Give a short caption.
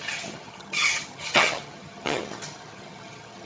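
A few scattered clatters and knocks of household items.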